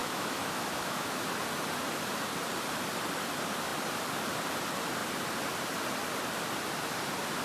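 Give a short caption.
Water pouring over a stepped stone weir into a pool: a steady, even rush of white water with no change in level.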